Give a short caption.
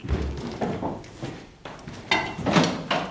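Knives and forks clinking and scraping on china plates during a meal, a string of sharp, irregular clinks.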